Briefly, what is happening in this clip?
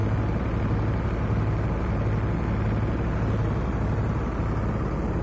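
Farmtrac 60 EPI Powermaxx tractor engine running steadily under load, powering a threshing machine through the PTO while mustard is threshed; the thresher adds a continuous rushing clatter.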